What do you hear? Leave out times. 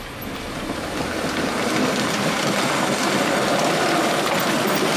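Märklin HO scale model freight train running along the layout's track, its wagons rolling steadily on the rails.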